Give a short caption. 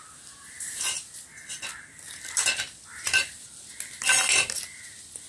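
Sharp clinks and knocks of pipe fittings and hand tools being handled.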